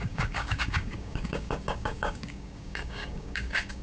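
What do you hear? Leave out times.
Pressed eyeshadow being scratched and scraped out of a plastic palette with a small tool, in runs of quick strokes with light clicks and taps of plastic.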